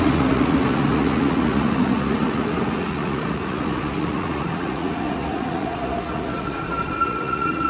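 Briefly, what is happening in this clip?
Alstom metro train running through the station.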